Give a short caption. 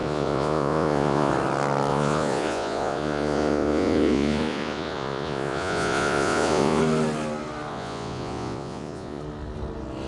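Racing motorcycle engines revving hard as the bikes pass, the pitch climbing again and again and dropping at each upshift, with several engines overlapping at times.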